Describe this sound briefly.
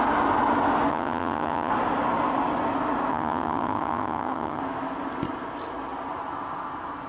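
A road vehicle passing by.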